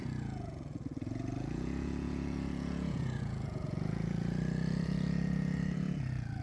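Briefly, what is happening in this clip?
Yamaha YFZ50 youth ATV's small single-cylinder four-stroke engine running as it comes closer, growing louder.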